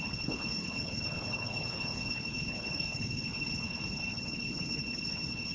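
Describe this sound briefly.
A steady high-pitched whine with overtones, unbroken throughout, over a low rumbling background noise.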